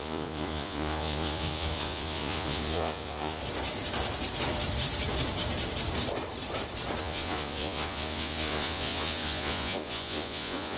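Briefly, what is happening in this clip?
LMS Royal Scot class three-cylinder 4-6-0 steam locomotive No. 46100 running slowly into a station platform with its train. A steady noise, with many light clicks from the wheels over rail joints and pointwork.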